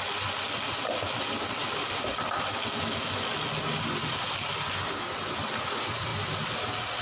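Meatballs sizzling steadily in hot oil in a frying pan, just after cumin seeds were added. A couple of short clicks about one and two seconds in.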